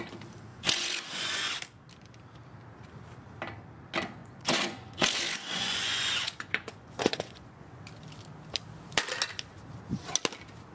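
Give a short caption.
Lug nuts being spun off a truck's front wheel with a power tool, in about twenty short spells at uneven gaps, with a low hum between them.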